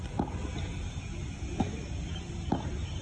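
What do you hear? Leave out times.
Sharp, separate knocks of a hard cricket ball off the bat and the practice pitch during net practice, about eight of them spaced irregularly.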